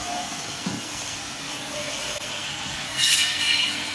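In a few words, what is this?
hiss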